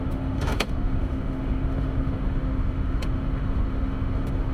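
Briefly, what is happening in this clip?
Steady cabin hum of a Bombardier CS300 airliner standing at the gate, its air-conditioning and ventilation running.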